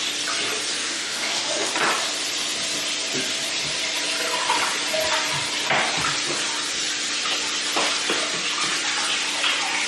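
Steady hiss in a kitchen, with a few scattered knocks and clicks as items are handled in the cupboard and at the counter, the sharpest about two seconds in and again around five and a half seconds in.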